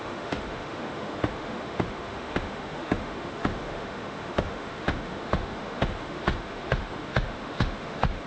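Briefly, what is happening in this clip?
Repeated dull blows on the top of an upright bamboo post, driving it into the ground.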